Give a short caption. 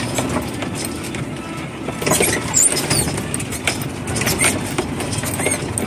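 Scania truck's diesel engine running steadily, heard from inside the cab, with rattles, knocks and short squeaks from the cab and rig jolting over a rutted dirt track.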